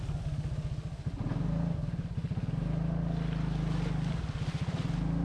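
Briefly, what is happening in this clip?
Suzuki King Quad 300 quad bike's single-cylinder four-stroke engine running steadily under way. Its pitch dips briefly several times and comes back up as the throttle is eased and reopened.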